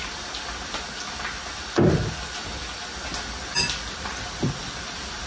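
A glass bottle set down with a single loud knock on a wooden worktop about one and a half seconds in, followed by a few light clinks of utensils against a glass salad bowl as the salad is tossed.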